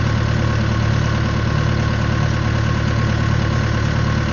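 Mini excavator's engine idling steadily, an even low drone that does not change.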